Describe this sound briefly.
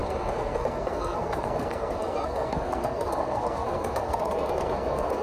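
1-inch-scale ride-on miniature train rolling steadily along its track, heard from on board: a continuous rumble of the cars' wheels on the rails, with occasional faint clicks over the rail joints.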